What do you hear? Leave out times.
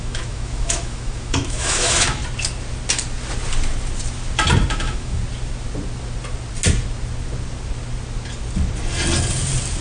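Double-sided tape being pulled from its roll, peeled from its backing and pressed by hand onto a window frame: a few short rasps of tape tearing away, with soft taps and rubbing between them.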